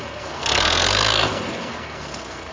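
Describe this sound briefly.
Belarus 510 tractor's four-cylinder diesel engine working under the load of a sugarcane trailer.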